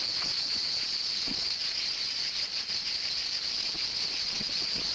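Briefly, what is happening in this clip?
A chorus of cicadas singing.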